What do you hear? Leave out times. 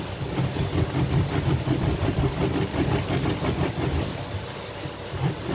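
Plastic hand citrus press being pressed and twisted down onto a lime half on its reamer.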